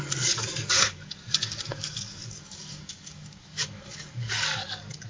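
Small craft scissors faintly snipping through thin cardstock while fussy cutting a stamped dragonfly, a few short snips scattered through, over a faint low hum.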